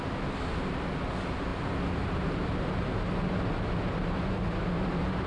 cologne, melchiorstrasse, alte feuerwache, ausstellungshalle, lüftungsventilatoren
einschalten, an- und hochlaufen und abschalten der lüftungsventilatoren in der ausstellungshalle
soundmap nrw:
topographic field recordings, social ambiences
2 August, 00:28